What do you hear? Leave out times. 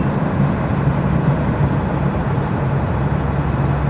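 KLW NZE15B genset switcher locomotive idling steadily with a low diesel hum.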